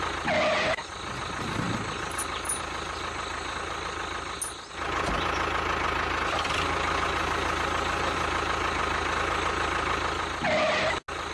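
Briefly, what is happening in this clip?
Tractor engine running steadily, the sound dipping briefly a few times.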